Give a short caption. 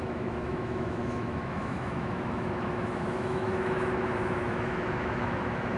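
Steady outdoor drone heard from a rooftop.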